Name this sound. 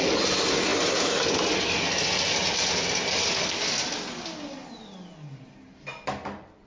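ash vacuum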